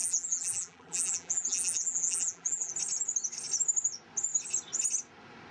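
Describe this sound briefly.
Pearly-eyed thrasher nestlings begging to be fed.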